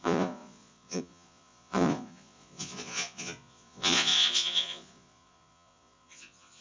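A glass whiskey bottle and an empty tumbler being set down on a wooden table: a few sharp separate knocks, then a quick cluster of smaller knocks, and a longer rasping clatter about three and a half seconds in as the bottle is handled. A few faint sounds follow near the end.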